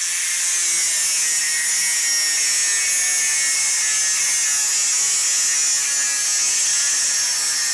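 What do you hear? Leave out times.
Angle grinder with a cut-off wheel cutting through stainless steel wire-mesh grate.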